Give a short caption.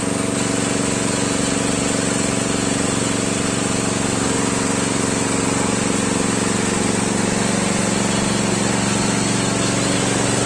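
Riding mower's small engine running at a steady speed.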